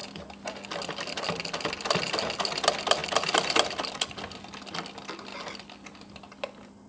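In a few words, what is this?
sewing machine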